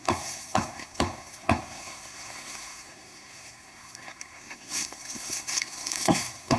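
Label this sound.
chopping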